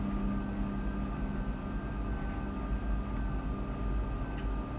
Sound effects > Objects / House appliances
Our dryer doing its job.
appliance, clothes, dryer, laundry, washing